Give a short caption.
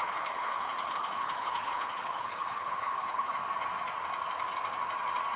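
Sound-fitted OO gauge model diesel locomotive: a DCC sound decoder plays a diesel engine running through the model's small speaker, a steady drone that wavers slightly in pitch.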